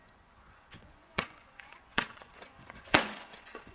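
A basketball bouncing on a hard court: about six sharp bounces at uneven intervals, the loudest about three seconds in.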